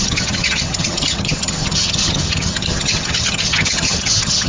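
Trigger spray bottle spritzing water onto a black paper napkin: a quick run of short squirts, several a second, that stops shortly before the end.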